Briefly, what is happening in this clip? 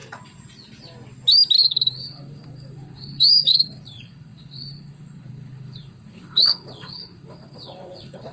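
Female canary calling to males. A couple of short double chirps come first.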